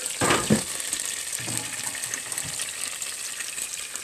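Freshly air-fried bacon sizzling and crackling in a pulled-out air fryer basket, with a short clatter about half a second in.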